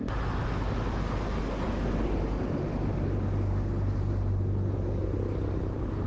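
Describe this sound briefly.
Road traffic while riding: motor vehicle engines running with a steady drone over road and wind noise.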